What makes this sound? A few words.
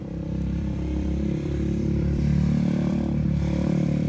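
car engine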